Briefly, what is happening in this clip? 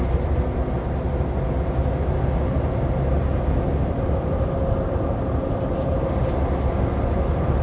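Steady engine drone and road rumble heard inside a truck cab cruising on a highway.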